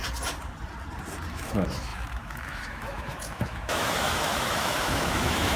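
Baltic Sea surf washing onto a sandy beach, a steady hiss of breaking waves that cuts in suddenly about three and a half seconds in. Before it there is only a quieter low rumble.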